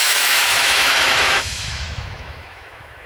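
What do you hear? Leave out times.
Estes D12 solid-propellant model rocket motor igniting and burning.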